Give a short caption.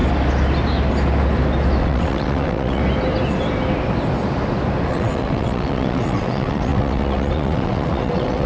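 Ballast train of hopper wagons hauled by an electric locomotive, pulling away into the distance.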